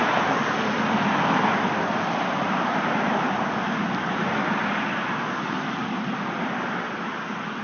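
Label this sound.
traffic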